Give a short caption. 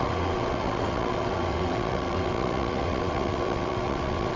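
Steady electric hum of a Profitmaster 22 x 120 gap bed engine lathe's drive running, holding a few fixed tones.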